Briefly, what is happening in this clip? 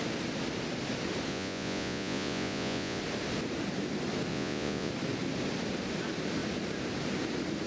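Water pouring over a stone weir and rushing down the river below it: a steady, unbroken white-water noise.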